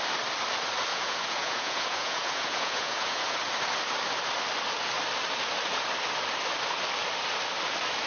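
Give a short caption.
Mountain stream rushing over rocks and a low weir, whitewater making a steady hissing rush with no let-up.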